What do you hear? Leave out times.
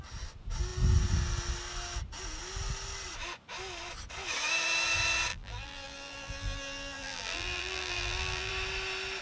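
Small electric motors of a 1/14-scale RC excavator whining in repeated short starts and stops, the pitch shifting as the boom, arm and bucket are worked.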